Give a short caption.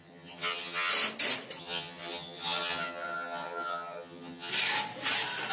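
Steel kitchenware clinking and scraping in short bursts.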